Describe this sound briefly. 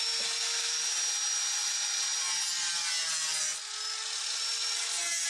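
Electric angle grinder grinding rust off the steel edge of a car door: a steady high whine over a rasping grind.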